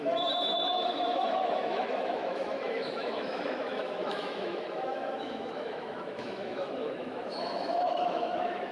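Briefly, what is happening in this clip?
Basketball bouncing on a hardwood-style indoor court, a few scattered bounces, under steady chatter of voices in a large echoing hall.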